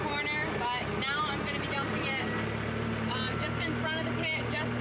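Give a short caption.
Kubota tractor's diesel engine running steadily, heard from inside the cab.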